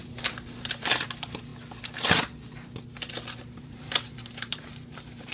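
A mail package being opened by hand: irregular crinkling and rustling of its wrapping, with a louder rip about two seconds in.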